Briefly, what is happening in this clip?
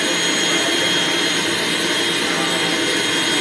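Pet grooming dryer running steadily, a constant rush of air with a steady high whine on top.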